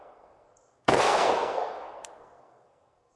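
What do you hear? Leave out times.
Glock G45 9mm pistol firing slow, deliberate single shots.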